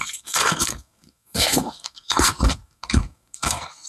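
Paper bills and the clear plastic sleeves of a zippered binder being handled: a series of about seven short rustles and crinkles.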